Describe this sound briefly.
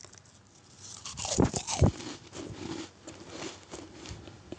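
A crisp sago-cheese butter cookie being broken and crumbled between fingers, crackling and crunching.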